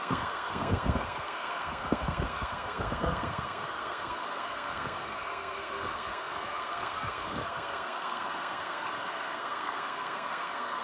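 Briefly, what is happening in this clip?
Handheld hair dryer with a comb attachment running steadily on a wet wig, a continuous blowing noise with a faint high whine. A few low thumps break through.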